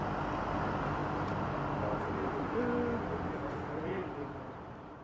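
Street ambience: a steady low hum under a wash of background noise, with a brief low hooting sound about two and a half seconds in.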